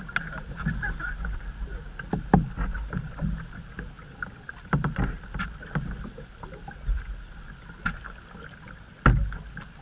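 Canoe paddles stroking through the water, with a handful of sharp knocks and splashes from the paddles every second or few.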